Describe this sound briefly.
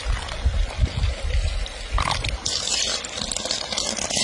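A milky liquid poured into a wooden bowl, with uneven low rumbling.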